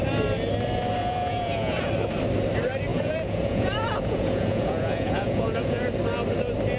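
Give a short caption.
Small jump plane's engine and propeller droning steadily, heard inside the cabin, with people's voices over it.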